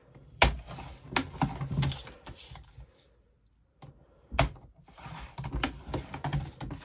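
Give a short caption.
Sliding paper trimmer cutting a laminated plastic pouch: several sharp clicks from the cutter head and plastic.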